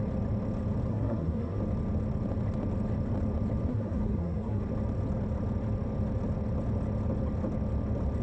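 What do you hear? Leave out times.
The Caterpillar C13 diesel of an MCI D4500CL coach, heard from inside the bus, idling with a steady, even hum.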